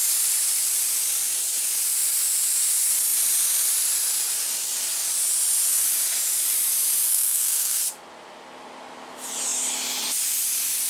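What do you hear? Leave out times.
Compressed-air gravity-feed spray gun spraying primer: a loud, steady hiss of air and atomised paint in trigger pulls.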